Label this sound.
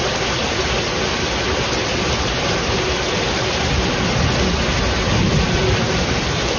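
rain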